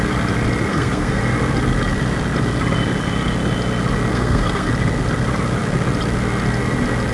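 Yamaha RX100's two-stroke single-cylinder engine running as the motorcycle rides along, heard as a faint, steady low rumble.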